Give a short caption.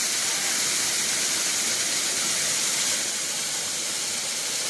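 Waterfall cascading over rock into a pool, a steady rush of falling and splashing water heard close up.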